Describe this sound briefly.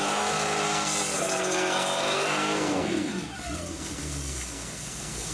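Dodge Demon 170's supercharged 6.2-litre V8 doing a burnout.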